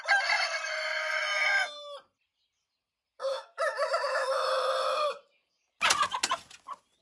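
Domestic roosters crowing: two full cock-a-doodle-doo crows of about two seconds each, ending on a long held note, with dead silence between them. A brief noisy burst comes about five and a half seconds in, and a third crow starts at the very end.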